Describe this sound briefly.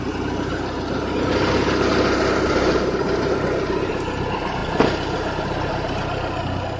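Renault K4M 1.6-litre 16-valve four-cylinder petrol engine idling steadily with the bonnet open. Two louder hissing stretches and a few sharp clicks come from hands at the oil filler cap and dipstick.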